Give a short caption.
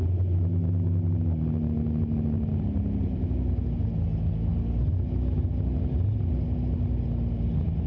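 1997 Toyota Supra's 3.0-litre single-turbo inline-six idling loud and lumpy, blipped up and down in short revs several times.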